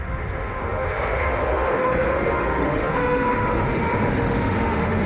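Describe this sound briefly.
Boeing 777-300ER's twin GE90 turbofans at take-off thrust as the jet climbs out and passes overhead.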